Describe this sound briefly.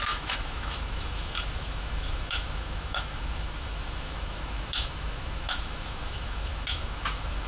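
Light plastic clicks and clacks of toy doctor-kit pieces being handled and knocking together, about ten scattered taps over a faint low hum.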